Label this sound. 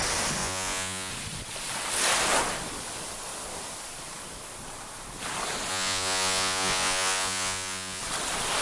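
sea waves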